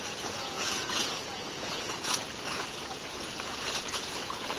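Steady lakeside wind and choppy water, with a few light clicks.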